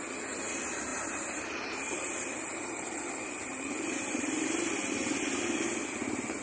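Motorcycle tricycle engine running as it drives through a flooded street, with the wash of floodwater around the wheels. It gets louder for about two seconds around the middle.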